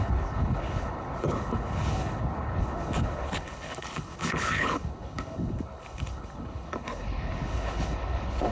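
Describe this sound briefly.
A knife cutting green bell pepper on a wooden cutting board.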